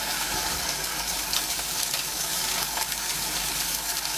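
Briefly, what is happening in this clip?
Rump steak sizzling in oil in a thick-based frying pan as it sears on its first side: a steady crackling hiss.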